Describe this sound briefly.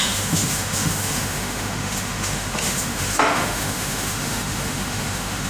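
Vermicelli noodles sizzling as they fry in butter and oil in a stainless steel pot, being toasted to golden brown, with a wooden spatula stirring and scraping through them.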